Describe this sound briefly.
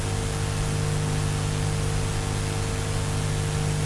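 Steady hiss and electrical mains hum from an open communications line between range-control callouts, with no voice on it.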